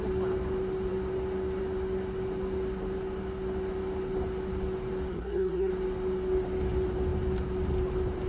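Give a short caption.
Yurikamome 7500-series rubber-tyred automated guideway train running along its guideway, with a steady rolling rumble.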